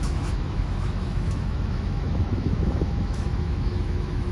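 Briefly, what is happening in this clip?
Steady low rumble of a ferry's engines and machinery, heard on board during arrival.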